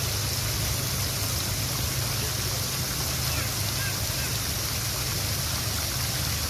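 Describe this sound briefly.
Fountain jets splashing steadily into the water of a pool basin, a continuous even hiss of spray over a low steady rumble.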